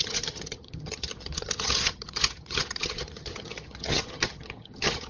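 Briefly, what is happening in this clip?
Plastic chip bag crinkling as it is handled and pulled open at the top, an irregular run of crinkles and crackles with several louder bursts.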